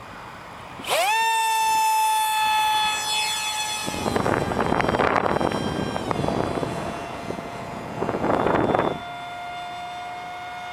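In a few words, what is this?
model jet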